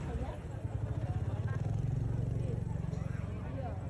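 A vehicle engine running close by with a steady low pulsing that swells loudest around the middle, under people's voices.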